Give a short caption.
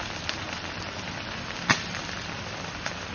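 Seafood ajillo bubbling and sizzling in olive oil in a cast-iron skillet.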